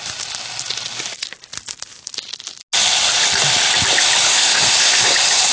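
Food frying on a hot griddle: a steady sizzling hiss full of small crackles that starts suddenly about two and a half seconds in, with only faint scattered crackles before it.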